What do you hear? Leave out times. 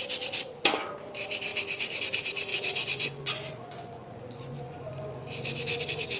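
Rapid back-and-forth hand scrubbing of a carbon-fouled motorcycle engine part.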